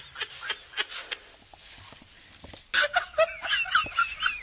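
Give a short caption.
A chicken clucking.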